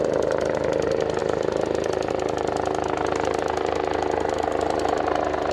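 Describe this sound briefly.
An engine running steadily at a constant pitch.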